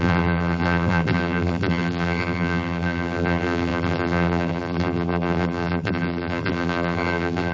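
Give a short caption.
Double-stack intermodal freight train's well cars rolling past: a steady rumble with irregular clicks and clanks from the wheels over the rail joints, and a thin steady high squeal running throughout.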